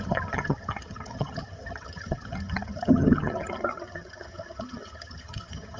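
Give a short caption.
A diver breathing through an Atomic scuba regulator underwater: each exhale is a loud burst of rumbling, gurgling bubbles, and some breaths carry a short high hiss from the regulator.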